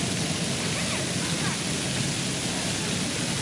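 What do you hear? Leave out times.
Fountain jets splashing in a steady rushing hiss.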